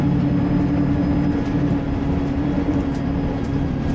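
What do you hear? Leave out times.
Scania single-deck bus's diesel engine heard from inside the saloon, working through the gears with its pitch rising and falling.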